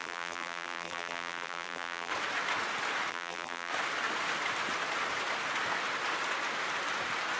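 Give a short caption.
Steady rain falling on the hut's corrugated metal roof, a continuous even patter.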